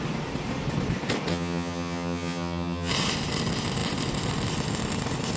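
Stick (MMA) welding arc struck about two and a half seconds in, then a steady hiss as the electrode burns along the tank seam, over a steady low background rumble.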